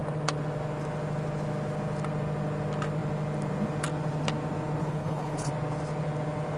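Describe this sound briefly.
A steady, even hum runs throughout, likely from bench equipment. Scattered light clicks and taps sound over it as a disassembled cooling fan's plastic impeller, its frame and small tools are handled and set down on a rubber work mat.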